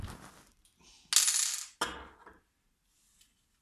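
Small hard objects handled on a workbench: a brief rustle, then a loud metallic clatter lasting about half a second, and a shorter knock-and-rattle just after it.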